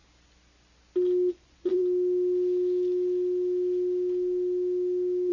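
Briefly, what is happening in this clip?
Steady sine-wave test tone from a two-transistor differential amplifier, heard through an audio transformer.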